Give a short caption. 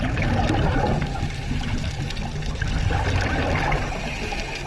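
Underwater scuba breathing.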